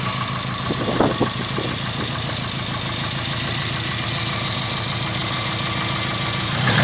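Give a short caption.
Subaru EJ20G turbocharged flat-four engine idling.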